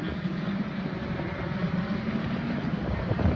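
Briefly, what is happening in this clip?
A pack of British Touring Car Championship racing cars running hard past the trackside, their turbocharged two-litre four-cylinder engines blending into one continuous engine noise whose pitches rise and fall as cars pass and change gear. A little wind on the microphone.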